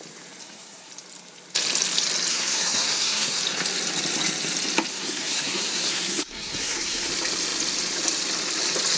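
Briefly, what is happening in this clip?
Breaded fish fillets going into a countertop electric deep fryer.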